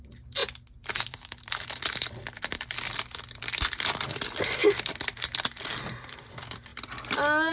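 Clear plastic packaging sleeve of a plate keyring crinkling and tearing as it is peeled open by hand, a dense run of small irregular crackles. Near the end a person makes a short held vocal sound.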